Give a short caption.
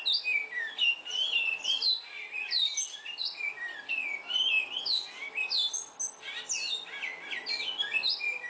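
Caged great-billed seed finches (bicudos) singing, a continuous run of quick whistled notes sweeping up and down in pitch.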